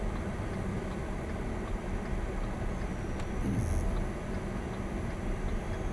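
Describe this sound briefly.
Car engine and tyre noise heard from inside the cabin.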